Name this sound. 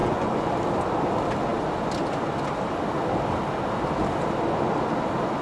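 car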